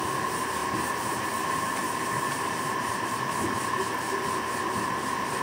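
Steady room tone: an even hiss with a faint constant hum and no distinct events.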